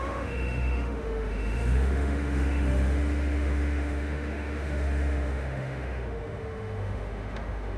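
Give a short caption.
Kubota SSV75 skid steer's diesel engine running under load, its pitch shifting as the machine drives back and forth, with its reversing alarm beeping on and off.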